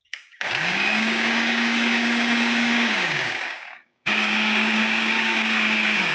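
DigiSmart mixer grinder blending egg, garlic and oil into mayonnaise in two pulses of about three seconds each: the motor spins up fast to a steady whine, holds, then winds down after switch-off. A click comes just before the first pulse, and the second pulse starts abruptly.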